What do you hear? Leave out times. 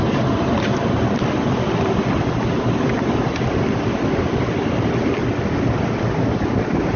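Wind buffeting the microphone outdoors: a steady low rumbling noise with no clear pitch.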